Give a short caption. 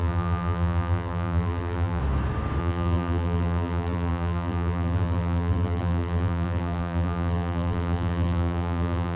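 Jet airliner's engines rumbling as it climbs away into low cloud.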